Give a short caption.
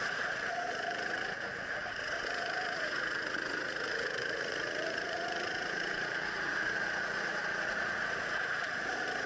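Go-kart engine running at speed, heard close up from on board, its revs rising and falling again and again as the kart is driven through the corners.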